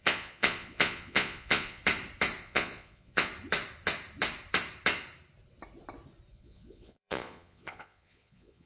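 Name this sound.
hammer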